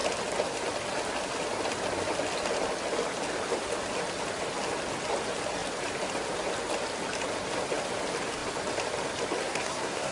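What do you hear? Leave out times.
Steady rain falling: an even hiss of rain with many small drops pattering.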